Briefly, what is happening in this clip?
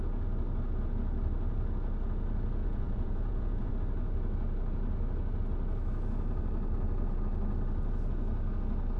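Mercedes-Benz Citaro C2 G hybrid articulated bus's diesel engine running steadily at an even speed.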